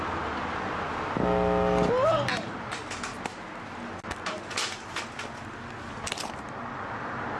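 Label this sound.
traffic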